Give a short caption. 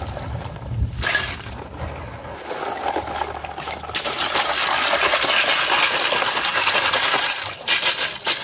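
Live snails being washed by hand in a plastic tub of water: water sloshing and splashing, with the shells clattering against each other and against a plastic basket as they are stirred and shaken.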